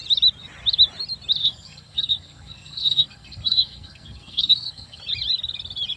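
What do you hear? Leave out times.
Lesser whistling ducks calling.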